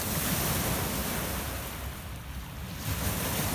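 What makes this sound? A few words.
lake waves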